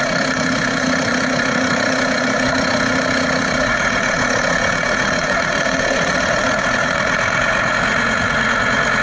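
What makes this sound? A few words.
van engine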